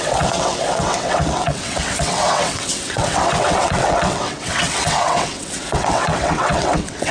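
Wooden spoon stirring rolled oats into a thick chocolate and peanut butter mixture in a heavy-bottomed saucepan: a run of uneven stirring strokes with small clicks of the spoon against the pan.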